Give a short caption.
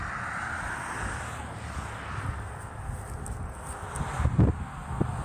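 Wind buffeting a phone's microphone.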